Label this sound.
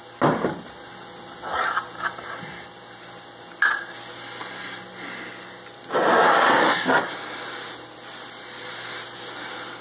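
liquid sloshing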